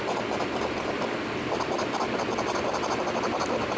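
A coin scraping the latex coating off a paper scratch-off lottery ticket in a rapid run of short strokes.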